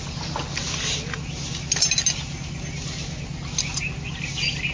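A sharp ringing metal clink about two seconds in, as a steel tool or part strikes metal during assembly of a tractor's crown wheel and differential case, with a few lighter clicks near the end. A steady low hum runs underneath.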